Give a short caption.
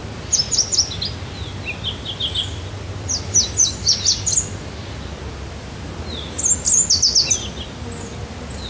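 Red warbler (Cardellina rubra) singing.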